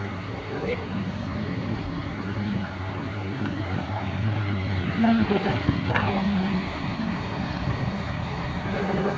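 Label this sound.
crane truck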